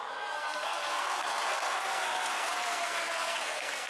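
Audience applauding with cheering voices, swelling to its loudest about halfway through and easing a little near the end.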